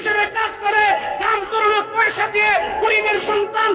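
A man preaching in a loud, shouting voice through a public-address system, with quick syllables and falling pitch at the ends of phrases.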